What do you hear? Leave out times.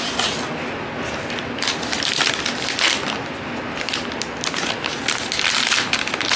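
Blind-box toy packaging handled close to the microphone: crinkling and crackling in three bursts.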